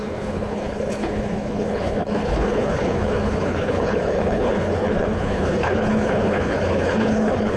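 Diesel engine of a Tigercat 234 log loader running steadily and working harder as it swings a log onto a log truck's trailer, with a few faint knocks.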